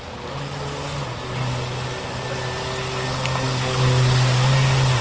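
Electric radio-controlled speed boat running fast: a steady motor hum over the hiss of water that grows louder as the boat passes close, then cuts off near the end.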